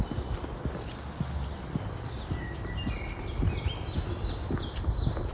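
Footsteps of someone walking at an even pace, each step a dull thump. A songbird sings a fast series of repeated high notes from about halfway through.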